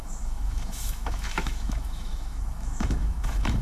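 A black plastic plant pot being knocked and lifted off a block of potting compost in a wheelbarrow: a few knocks and scrapes around a second in and again around three seconds in, over a steady low rumble.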